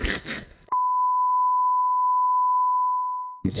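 A single steady high-pitched reference tone, the kind that goes with broadcast colour bars, edited into the audio; it starts abruptly about a second in, holds one pitch for about two and a half seconds and fades out just before talk resumes.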